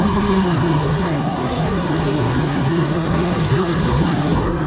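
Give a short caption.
Military helicopter's rotor and turbine engine running steadily, heard from the open cabin door. The sound changes abruptly several times between shots, and some stretches carry a steady engine whine.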